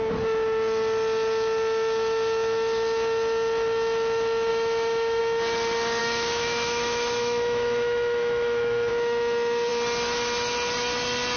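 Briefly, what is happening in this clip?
Ferrari 430 Scuderia V8 through a straight-pipe exhaust, droning loudly at a steady, slowly rising pitch.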